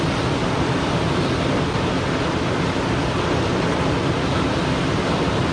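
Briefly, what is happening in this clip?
Whitewater rushing steadily over a river play wave, a loud even wash of moving water.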